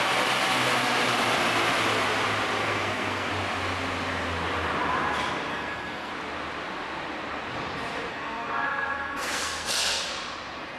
L'Aquila, Centro comm. L'Aquilone - 2017-06-08 04-L'Aquilone